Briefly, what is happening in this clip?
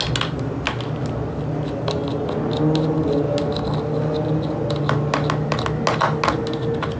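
Scattered clicks and taps of hands fitting and pressing the air filter housing onto a small gas scooter engine, in two clusters.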